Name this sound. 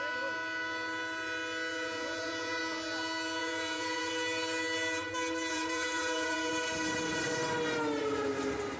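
train horn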